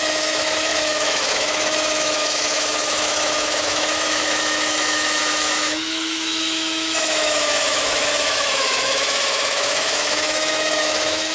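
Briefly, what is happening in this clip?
Router on a homemade router lathe running at speed and cutting a turning hardwood blank down round: a steady high whine under loud cutting noise.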